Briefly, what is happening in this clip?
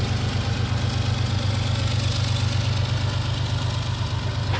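GE ES44AC diesel locomotive's engine working hard under heavy throttle, a loud, steady low drone.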